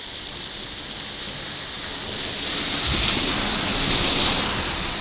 Sound effects > Vehicles
tampere bus10
bus, transportation, vehicle